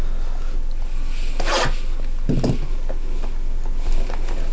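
Hands sliding and handling cardboard trading-card hobby boxes on a table: a short scraping swish about one and a half seconds in, a couple of low bumps just after, and another brief swish near the end.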